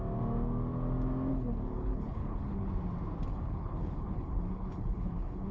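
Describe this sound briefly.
BMW 335i's 3.0-litre turbocharged inline-six with an AWE Tuning Touring Edition straight-through exhaust and performance mid pipe, revved several times while parked, the note rising and falling with each blip.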